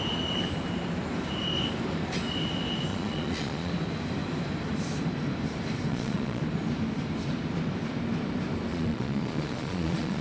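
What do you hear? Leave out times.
Empty double-stack well cars of a passing freight train rolling by, wheels and car bodies rattling on the rails.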